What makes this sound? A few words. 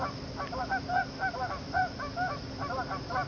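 goose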